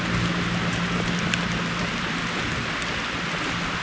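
Steady rain falling, an even hiss with a few sharper drip ticks, over a low steady hum.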